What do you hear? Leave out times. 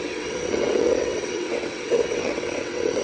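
Electric hand mixer running steadily, its beaters whirring through a bowl of creamed butter, sugar and eggs.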